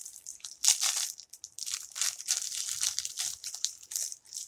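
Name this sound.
plastic wrapper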